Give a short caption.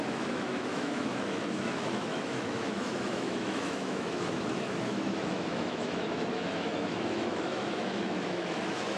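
A field of winged sprint cars' 410 cubic inch methanol V8 engines lapping a dirt oval. They make a loud, continuous drone whose pitch rises and falls as the cars pass and go round the turns.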